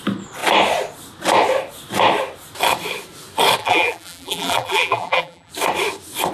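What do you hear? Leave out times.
Beef cubes sizzling as they are stirred in a large cast-iron pan.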